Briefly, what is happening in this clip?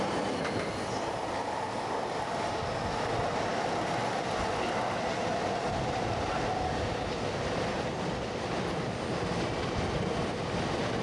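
E5 series Shinkansen rolling slowly over Tokyo Station's tracks and points: a steady rumble of wheels on rail.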